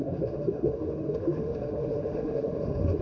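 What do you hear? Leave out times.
Muffled underwater sound as picked up by a submerged camera: a steady low rush of water and air bubbles from the divers' air-fed helmets, with a faint steady hum underneath.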